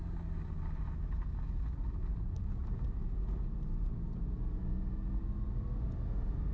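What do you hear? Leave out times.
Inside the cabin of a 2002 Porsche 911 Carrera 4 (996) driving slowly: its rear-mounted 3.6-litre flat-six runs at low revs under a steady road and tyre rumble.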